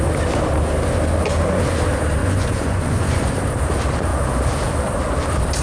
walk through dark Mestni park, from this spot to the backyard of Mladinska 2.
(PCM D-50, DPA4060)
Maribor, Slovenia, 28 August